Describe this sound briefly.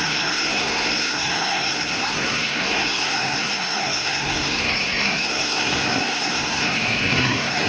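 Electric drill running at speed with a titanium-coated step drill bit grinding into a 1.0 mm stainless steel sink, a steady high-pitched whine that wavers slightly.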